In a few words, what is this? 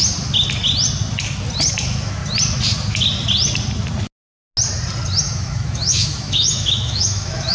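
bird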